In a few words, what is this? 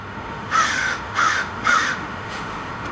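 crow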